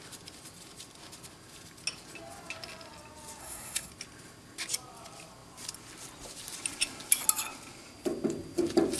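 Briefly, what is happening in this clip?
Irregular metal clinks and clanks of a wrench on the compound rest's nuts and of the lathe's compound rest and quick-change tool post being handled on the cross slide.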